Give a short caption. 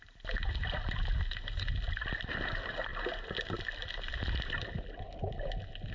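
Water sloshing and gurgling heard by an underwater camera.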